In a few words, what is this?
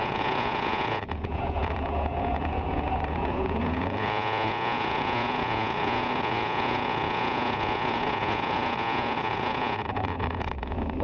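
drift car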